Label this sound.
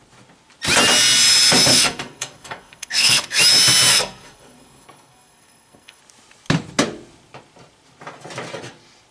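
cordless drill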